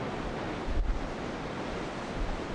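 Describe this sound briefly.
Sea surf washing and breaking on the shore, a steady rushing hiss, with wind buffeting the microphone in several low rumbling gusts.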